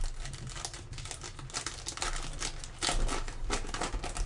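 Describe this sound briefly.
Foil wrapper of a Select football trading-card pack being torn open and crinkled by gloved hands.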